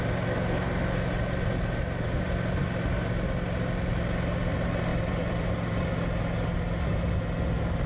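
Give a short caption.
Yamaha Tracer 700's parallel-twin engine running steadily while the motorcycle cruises, picked up by a camera mounted on the bike.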